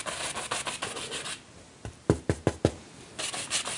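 Large painting brush scrubbing oil paint onto a stretched canvas in quick back-and-forth strokes, with a short pause near the middle followed by a few louder hits of the brush on the canvas.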